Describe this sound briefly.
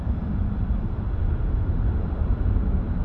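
Boeing 747-400's four turbofan engines at takeoff power.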